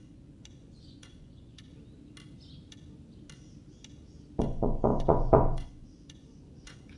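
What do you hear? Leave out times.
A clock ticking steadily and faintly.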